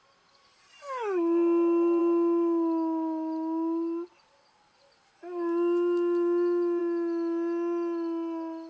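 Foxhound howling in answer to distant sirens: two long howls, the first sliding down in pitch at its start and then holding steady, the second held level for about three and a half seconds.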